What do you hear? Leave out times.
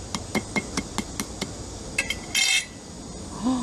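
A spoon tapping a hard-boiled duck egg to crack its thick shell.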